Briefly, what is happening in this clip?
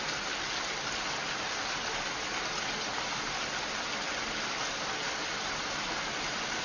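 Steady rain: a dense, even hiss of falling rain that holds at the same level throughout.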